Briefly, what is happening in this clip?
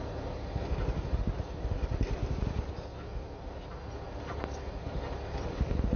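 Engine and road rumble inside the cab of a moving truck.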